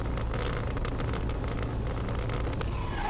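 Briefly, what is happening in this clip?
Car driving with steady road and engine noise.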